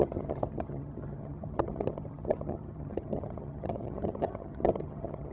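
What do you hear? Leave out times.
Wheels rolling over paving slabs: a steady low rumble with frequent irregular knocks and rattles as they cross the joints.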